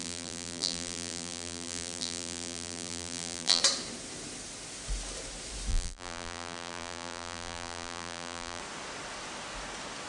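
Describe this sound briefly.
Julienned vegetables sizzling in olive oil in a wok over a gas flame, stirred with metal tongs that clink lightly against the pan a few times.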